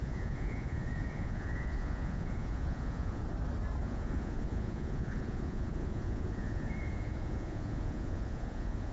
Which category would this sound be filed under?
Soundscapes > Nature